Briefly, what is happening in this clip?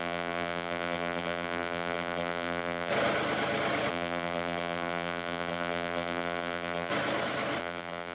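An engine idles steadily under the steady rush of a gas torch heating a steel loader-arm pivot.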